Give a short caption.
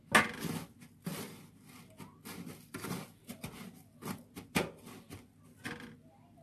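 Dry breadcrumbs crunching and rustling under hands on a metal baking tray as a shrimp is pressed and coated.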